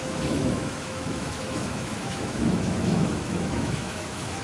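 Steady rain falling, with thunder rumbling low twice: briefly about half a second in, and more strongly from about two and a half to four seconds.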